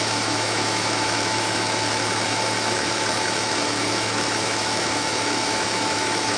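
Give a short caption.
Film projector running: a steady motor hum with a constant thin whine and an even hiss, unchanging throughout.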